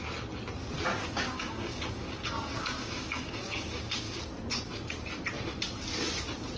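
Close-miked eating: bites into raw red onion and glazed pork, then wet chewing and lip smacks in an irregular stream of small clicks. A low steady hum runs underneath.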